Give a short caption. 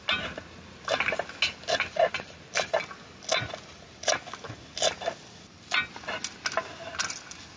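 Kitchen knife chopping green chillies on a wooden cutting board.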